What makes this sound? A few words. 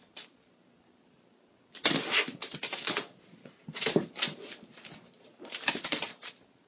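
dogs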